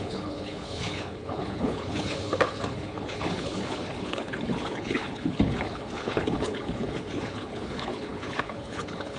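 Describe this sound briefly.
Spiral dough mixer running, its hook kneading a full bowl of bread dough: a steady machine hum with irregular knocks and clicks.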